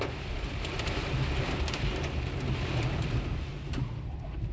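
Heavy rain hitting a car's roof and windshield, heard from inside the car, with scattered sharp drop hits over the low rumble of the car driving. The rain's hiss thins out about four seconds in.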